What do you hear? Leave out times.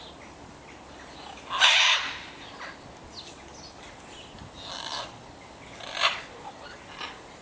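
Macaws and parrots squawking.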